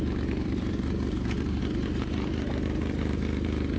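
Pit bike's single-cylinder four-stroke engine running steadily at low revs while riding slowly, loud and close to the microphone.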